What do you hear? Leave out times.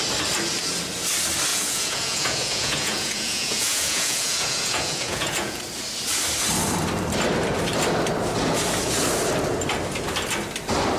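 Vertical form-fill-seal bagging machine running: a loud, steady mechanical noise with hissing that swells and fades.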